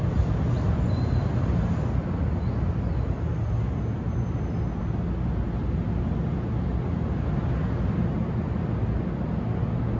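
NJ Transit bilevel passenger coaches rolling past along the platform: a steady, loud, low rumble of wheels on rails, even throughout.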